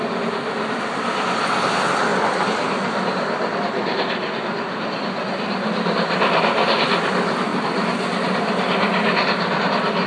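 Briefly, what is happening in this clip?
Steam locomotive working up a grade.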